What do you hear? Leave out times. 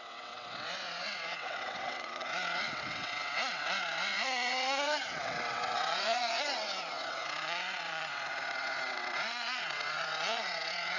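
Redcat Earthquake 3.5 RC truck's .21 two-stroke nitro engine revving up and easing off over and over as the truck is driven.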